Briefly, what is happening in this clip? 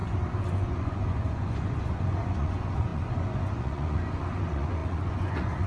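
Steady low rumble inside a carriage of a TEMU2000 Puyuma Express tilting electric train, with a few faint clicks and squeaks from the car's fittings.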